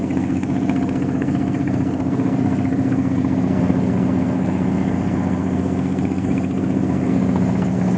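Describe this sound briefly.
Fishing boat's engine running steadily underway, a loud even drone.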